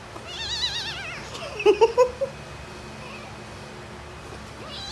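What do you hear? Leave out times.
A very young tabby kitten mewing in high, wavering cries, several times.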